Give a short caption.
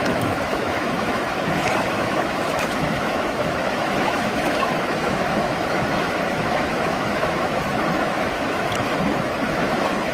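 River water rushing steadily over a shallow riffle, with faint splashes now and then.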